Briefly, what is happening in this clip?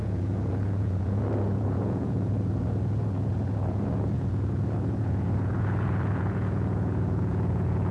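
Grumman TBF Avenger's Wright R-2600 twin-row radial engine droning steadily as the plane flies a low approach.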